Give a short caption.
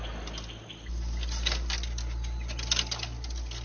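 Dry bamboo poles knocking and rustling as they are handled and tied into a bean trellis.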